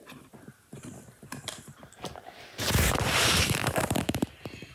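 Close rustling and crackling handling noise, like plastic or fabric rubbed right at the microphone. It starts loud about three seconds in after a few faint clicks, and eases off shortly before the end.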